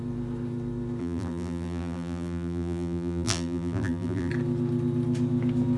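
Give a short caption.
Steady drone of several held low tones from a round tabletop being bowed with a string bow.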